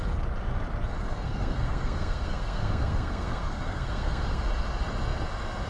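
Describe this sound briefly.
Wind rushing over the microphone and tyre noise as a Talaria Sting electric dirt bike is ridden along, with a faint steady high whine from its electric drive.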